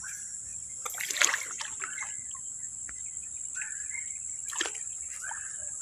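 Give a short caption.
Shallow muddy water splashing and sloshing irregularly as someone wades and works his hands in it.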